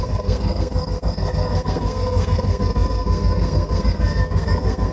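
Distant diesel freight locomotive approaching, a steady low rumble with a faint steady whine over it. Insects chirp high above in a quick repeating pulse, about three a second.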